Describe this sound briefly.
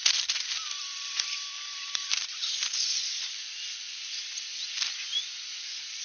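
Soap foam in buckets fizzing and crackling softly as its bubbles burst and the foam slowly collapses: a faint, steady high hiss dotted with many tiny pops.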